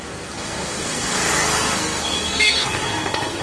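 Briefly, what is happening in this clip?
Traffic on a busy city street.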